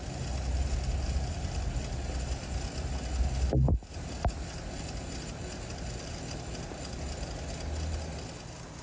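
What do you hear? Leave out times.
Rain-O-Mat brass ball-drive sprinkler running, a steady hiss of water spray over a low rumble.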